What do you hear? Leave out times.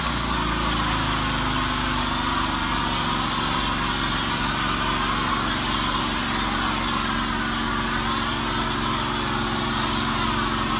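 Small gasoline engine of a pressure washer running steadily under load.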